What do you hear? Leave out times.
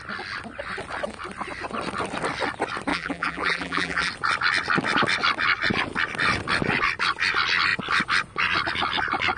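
Domestic ducks quacking and chattering rapidly at close range, excited at being fed peas.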